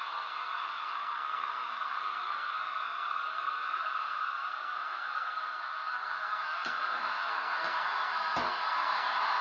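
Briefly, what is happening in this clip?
HO-scale model of the SBB Ae 6/6 electric locomotive (Märklin 39365 / Trix 25666) running along the layout track: a steady hissing rolling and motor noise that swells louder and fades as it passes.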